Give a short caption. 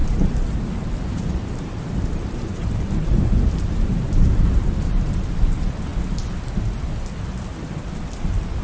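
Steady rain falling, with low rolls of thunder.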